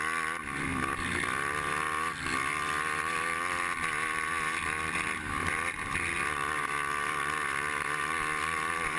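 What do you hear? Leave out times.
Onboard sound of a racing kart's two-stroke engine at full race load, its note rising and falling as the throttle is opened and eased through the corners.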